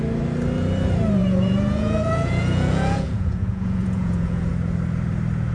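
Dodge Charger Hellcat Redeye's supercharged 6.2-litre V8, with a cat-back exhaust, accelerating. The revs dip at a gear change just under one and a half seconds in and climb again. At about three seconds in they drop off to a steady lower drone as the throttle is lifted.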